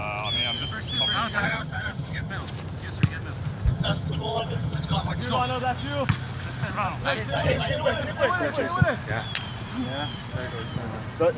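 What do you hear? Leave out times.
Players' voices calling and shouting across a soccer field, with scattered sharp knocks.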